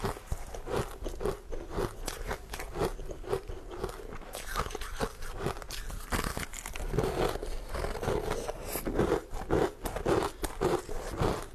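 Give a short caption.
Close-miked eating sounds: a person biting and chewing crumb-coated sweet cakes, a steady run of crunchy bites and chewing.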